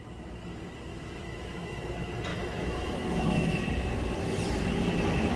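Metro-North M7A electric multiple-unit commuter train approaching and running past along the platform, its wheel and rail noise growing steadily louder, with a steady high whine over it.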